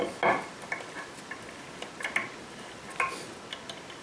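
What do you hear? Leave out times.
Light metallic clicks and ticks of a hand tap in a tap wrench being worked in a hole in a metal plate.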